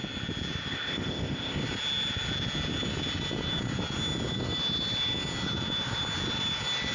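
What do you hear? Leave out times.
Twin jet engines of a business jet running at idle.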